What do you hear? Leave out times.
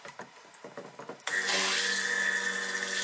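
A few light knocks.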